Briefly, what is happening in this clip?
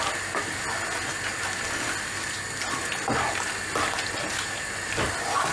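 A wooden spatula stirring and scraping in a nonstick saucepan, mixing eggs into a frying radish mixture, with irregular knocks and scrapes over the food sizzling.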